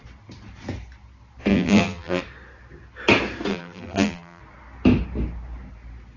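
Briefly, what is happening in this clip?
Sharp plastic clicks and knocks at irregular intervals as a Lenovo ThinkPad T450 laptop is handled: its battery latches are worked and the laptop is turned over and set down on the table.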